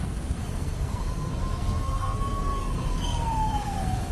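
A siren wailing slowly: one tone comes in about half a second in, holds, then falls and rises again. Under it, the steady rumble of city street traffic.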